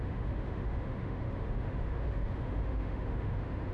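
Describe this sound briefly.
A car driving, heard from inside the cabin: steady engine and tyre noise on a wet road, mostly low rumble with a faint steady hum.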